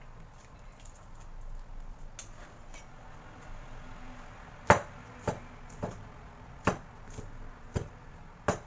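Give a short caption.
A Chinese cleaver striking garlic cloves on a bamboo cutting board.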